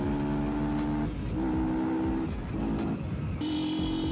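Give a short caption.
Yamaha R15's single-cylinder engine with a loud exhaust, ridden hard.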